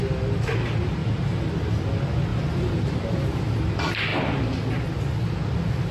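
A sharp clack of pool balls about four seconds in, ringing off briefly, with a few fainter clicks near the start, over a steady low hum of the hall.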